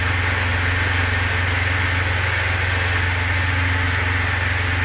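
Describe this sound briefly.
Steady drone of a Diamond DA20's single piston engine and propeller in flight, heard inside the cockpit.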